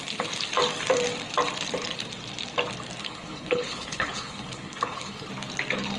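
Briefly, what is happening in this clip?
Chopped garlic sizzling in hot oil in a nonstick frying pan while a wooden spatula stirs it, scraping and clicking against the pan.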